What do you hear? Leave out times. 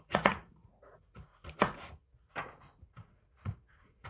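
Chef's knife chopping through stacked cubes of raw butternut squash and knocking on a wooden cutting board, about a dozen irregular cuts with short scrapes between them.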